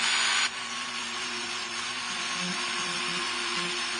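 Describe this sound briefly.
Rotary tool with an abrasive cutoff wheel running at a steady whine, grinding down the metal bit of a handcuff key; the sound turns louder and hissier in several short passes where the wheel bites into the metal.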